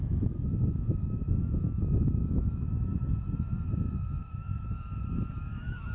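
Small DJI Neo quadcopter's propellers whining at a steady high pitch as it comes in and descends to land, the pitch drifting slightly upward near the end. Heavy wind buffeting on the microphone runs underneath and is the loudest part.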